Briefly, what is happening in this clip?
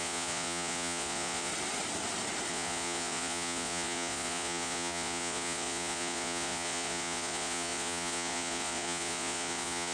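Small waterfall pouring onto rocks and into a plunge pool: a steady, unbroken rush and splash of falling water.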